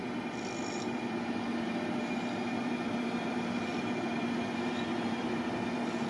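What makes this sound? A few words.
electric locomotive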